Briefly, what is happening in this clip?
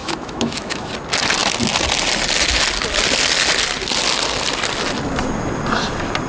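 Large adhesive vinyl sticker crinkling and crackling as hands lift it and smooth it down onto a bus roof.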